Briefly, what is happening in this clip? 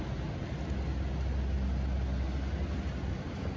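Jet airplane flying over the ocean.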